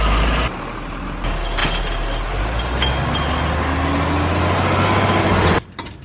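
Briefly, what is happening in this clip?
Vehicle engine sounds laid over toy trucks and a toy tractor.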